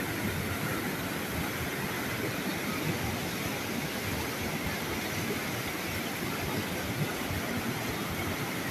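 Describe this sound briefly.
Turbulent white water rushing and churning as it pours out of a concrete sluice outlet, a steady unbroken rush of water.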